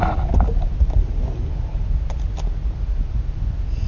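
Low, steady rumble of wind buffeting the microphone, with a few short clicks and knocks from the boat and tackle as a small bass is brought aboard.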